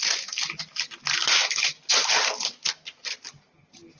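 A foil trading-card pack being torn open and its cards handled: a run of short crinkling, rustling strokes, with one sharp snap about one and a half seconds in.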